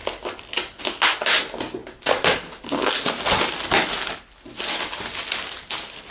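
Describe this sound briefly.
Plastic shrink-wrap being torn and peeled off a hardcover book.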